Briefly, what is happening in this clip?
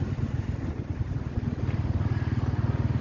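Motorcycle taxi riding through town traffic, heard from the pillion seat: a steady low engine and road rumble.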